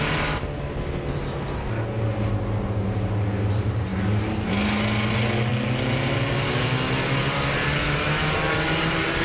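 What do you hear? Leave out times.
Mini stock race car's four-cylinder engine, heard from inside the cockpit under racing load.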